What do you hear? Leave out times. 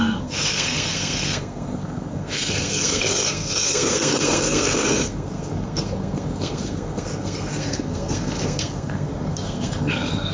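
A person slurping hot instant ramen noodles: several noisy slurps.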